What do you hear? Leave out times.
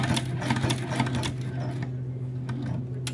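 Hand-cranked cobbler's patcher sewing machine stitching leather.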